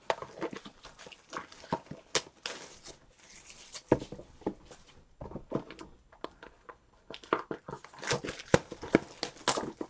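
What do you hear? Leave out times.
Baseball card packs being torn open and handled: irregular tearing and crinkling of pack wrappers, with sharp clicks and taps of cards and boxes on the table.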